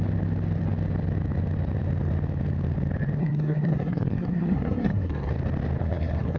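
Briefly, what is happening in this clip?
Motorcycle engine running under way, heard from on the bike, its note rising and falling several times with the throttle, over a steady rush of wind and road noise.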